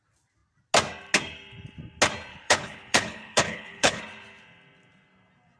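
Seven hammer blows on the VW T5 Transporter's steel spare-wheel carrier bracket, each a ringing metal clang, with a short pause after the second. The carrier is being knocked across to seat on its locating groove. The ringing dies away about a second after the last blow.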